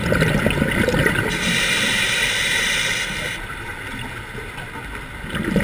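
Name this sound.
scuba regulator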